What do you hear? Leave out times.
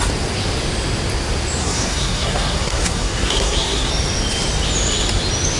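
Outdoor woodland ambience: scattered short, high-pitched chirps over a steady low rumble.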